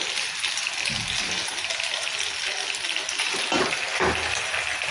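Boiled macaroni being tipped from a steel bowl into a hot frying pan of egg masala, hissing steadily as the wet pasta meets the hot oil. Two short knocks come a little past the middle.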